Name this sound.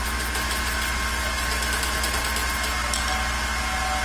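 machine hum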